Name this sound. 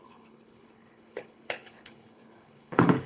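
pliers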